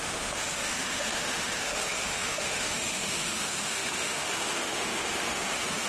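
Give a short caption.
Steady hiss of a car in motion heard from inside the cabin, road and air noise, with a few faint clicks.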